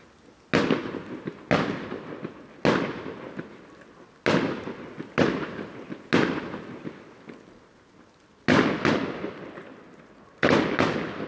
Sound effects > Other
Suburban Fireworks
Fireworks being set off in a suburban location. This is not part of an organised display. Recorded with Zoom F3 and Uši Pro mics.